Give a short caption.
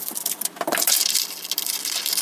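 Scissors snipping through a sheet of paper in a run of irregular short cuts, with the paper rustling as it is turned.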